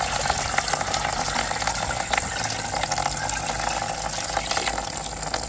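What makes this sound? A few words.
water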